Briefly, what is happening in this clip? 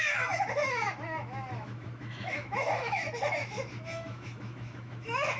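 Baby laughing in bursts.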